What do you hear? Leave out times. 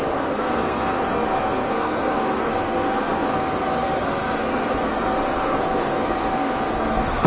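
Fire engines' diesel engines and pumps running steadily to feed the hoses: a loud, even drone with a constant hum.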